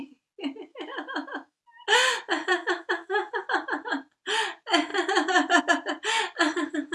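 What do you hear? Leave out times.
A woman laughing heartily in rapid, pulsing ha-ha bursts: deliberate laughter-yoga laughter during a laughter sprint.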